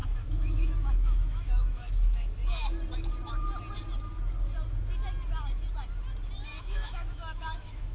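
Distant voices of softball players and spectators calling out and chatting, over a steady low rumble typical of wind on the microphone.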